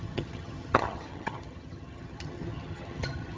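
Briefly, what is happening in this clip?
Sharp knocks of cricket balls meeting bats during net practice.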